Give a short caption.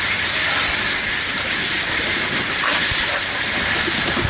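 Knife cutting through a foam box lid.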